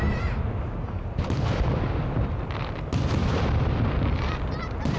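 Fireworks salute shells bursting overhead: a series of sharp bangs, two of them close together about three seconds in, over a continuous low rumble of the display.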